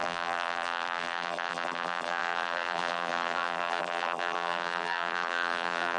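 Sitcom studio audience laughing, a dense steady wash of laughter that slowly dies down.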